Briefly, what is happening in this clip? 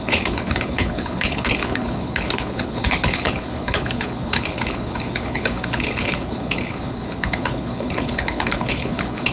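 Typing on a computer keyboard.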